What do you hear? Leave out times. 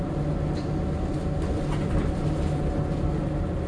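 Scania K94IB coach's engine and ZF automatic gearbox running while under way, heard from inside the passenger saloon: a steady low drone with a faint steady whine above it.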